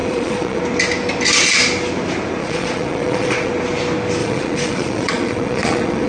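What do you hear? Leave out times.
Kitchen dish being handled on a counter: a few light clicks and taps.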